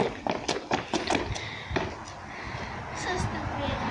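A child's running footsteps on tarmac: a quick series of footfalls over the first second and a half or so.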